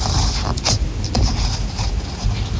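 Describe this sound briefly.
Ballpoint pen writing on paper: soft scratching of the tip along each stroke, with small sharp taps as the tip touches down and lifts between strokes.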